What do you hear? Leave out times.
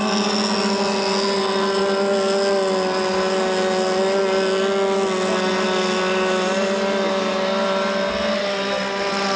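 CMB 26cc two-stroke petrol marine engine of an RC racing boat running at speed through its tuned exhaust, a steady buzzing whose pitch dips and rises several times as the boat goes round. The engine is still being run in, not yet taken to maximum revs.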